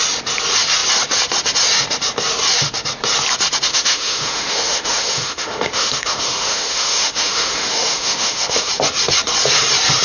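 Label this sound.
rubbing decal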